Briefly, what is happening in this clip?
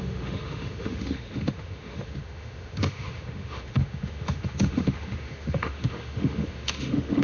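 Irregular clicks, taps and knocks of small hard plastic parts being handled while a Canon Selphy CP1300 photo printer is taken apart, over a low steady hum.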